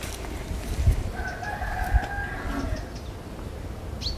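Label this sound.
rooster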